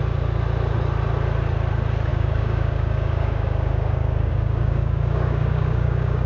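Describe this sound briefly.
Motorcycle engine running steadily while under way.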